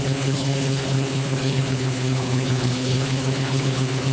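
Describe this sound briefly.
HMF U580 quadcopter's Gartt 3508 brushless motors and propellers humming steadily in flight, heard from the camera on board.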